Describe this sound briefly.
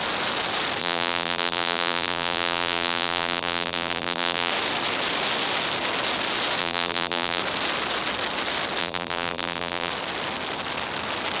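Steady rush of wind and road noise from a moving motorcycle, with wind buffeting the microphone.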